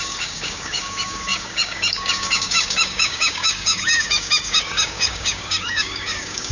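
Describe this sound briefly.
Birds calling and chattering with many short, high notes.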